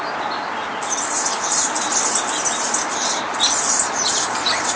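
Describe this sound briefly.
Hummingbird calling: high-pitched scratchy chips and twitters, ending in a quick run of about ten sharp chips.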